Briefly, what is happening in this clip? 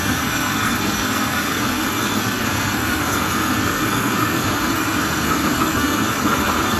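Cordless drill with a hole saw cutting a hole through the wall of a clear plastic storage tote, running steadily with a high whine.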